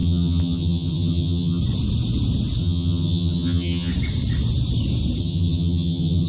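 Steady high-pitched insect chorus over a low rumble, with a brief faint chirp about three and a half seconds in.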